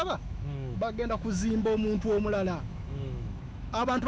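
A person talking inside a moving car, with the car's low engine and road noise running underneath.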